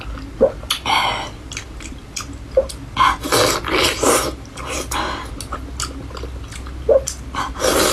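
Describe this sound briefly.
Close-miked chewing and mouth sounds of someone eating soft, glazed braised pork belly by hand: irregular smacks and clicks.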